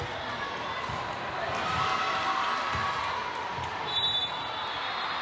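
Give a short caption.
Volleyballs thudding and bouncing on a hardwood gym floor at irregular moments, over a constant murmur of spectators' chatter in a large, echoing sports hall.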